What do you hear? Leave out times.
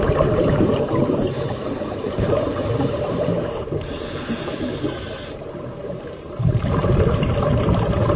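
Scuba diver breathing through a regulator underwater.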